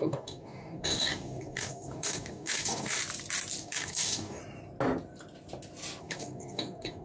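Aluminium foil crinkling and crunching as food is arranged on it, in irregular bursts, with one sharp knock about four and a half seconds in.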